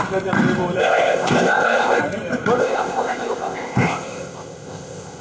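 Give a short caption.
A volleyball being struck by hand over and over during rallies: many sharp smacks at irregular intervals, some in quick runs, over voices of players and onlookers calling out.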